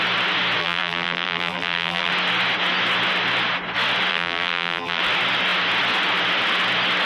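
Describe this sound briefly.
Steady radio-channel hiss on an open NASA communications loop between transmissions, with a low buzzing hum underneath.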